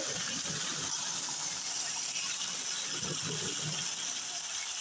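Chicken pieces and fried onions sizzling in a kadhai with a steady hiss, while a metal spatula stirs and scrapes through them in bouts near the start and again about three seconds in.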